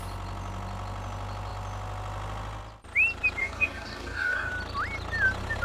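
A tractor engine running steadily with a low, even hum. About three seconds in it cuts to a different engine sound, with a run of short, high squeaks and rising whistle-like tones over it.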